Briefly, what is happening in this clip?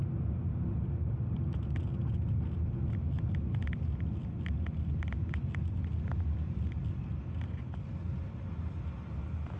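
Road noise inside a moving car, fading as the car slows and stops at a railroad crossing, while a freight train passes through the crossing.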